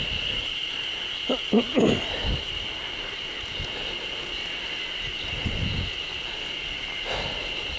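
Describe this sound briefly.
A steady, high-pitched insect chorus sounds from the roadside forest throughout. Under it a bicycle rolls over a rough, cracked road, with low rumbles and a few sharp knocks and rattles from bumps.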